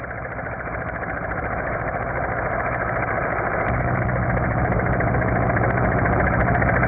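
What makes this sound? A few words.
engine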